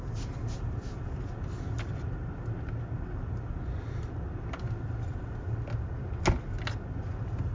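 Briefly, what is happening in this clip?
Steady low hum in a parked car's cabin, with scattered small clicks and taps from a man eating and handling food in the driver's seat.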